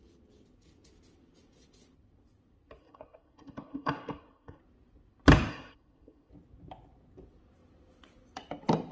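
Small handling sounds from fitting plastic switch wall plates: faint scratching strokes, then rustling and light clicks. About five seconds in there is one sharp, loud plastic click. Near the end a quick run of clicks and scrapes comes as a screwdriver engages the plate screws.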